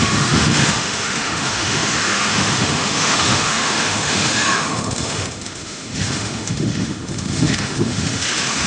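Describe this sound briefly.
Stick-welding (SMAW) arc crackling steadily as an electrode runs a horizontal (2G) weld along a steel tank seam, with a low rumble underneath.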